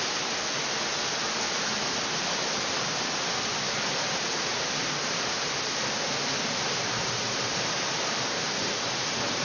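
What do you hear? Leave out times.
Water streaming and splashing down the wet rock of a grotto under a waterfall: a steady, even rush of falling water.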